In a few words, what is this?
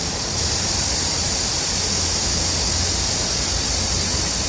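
slingshot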